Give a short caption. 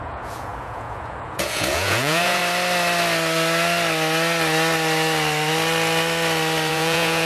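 Stihl two-stroke chainsaw mounted on a chainsaw mill, ripping a slab lengthwise through an oak stump at full throttle.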